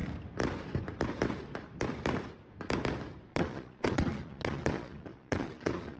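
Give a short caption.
Professional fireworks display.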